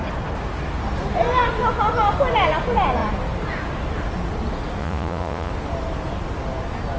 太武山公園, Kinmen County - in the Park
In Square Park, Tourists, Birds singing, Wind, Forest
Zoom H2n MS+XY